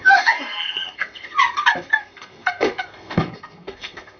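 Women laughing and squealing in short high-pitched fragments, with a few sharp clicks and one dull knock about three and a half seconds in.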